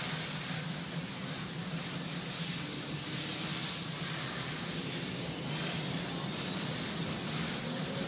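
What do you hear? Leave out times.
Marine One, a Sikorsky VH-3 Sea King helicopter, running up on the ground with its rotor turning. Its twin turbine engines give a steady whine.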